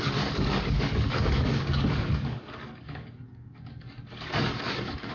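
Wire whisk beating batter in a stainless steel mixing bowl, a fast clattering of wire against metal for about three seconds, then softer and slower.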